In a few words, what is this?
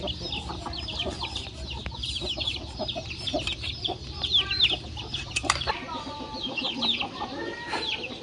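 chicken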